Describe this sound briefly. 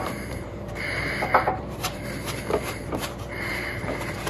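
Hands pressing and smoothing sculpting clay onto the head and neck of a taxidermy manikin: faint rubbing with scattered soft taps and knocks.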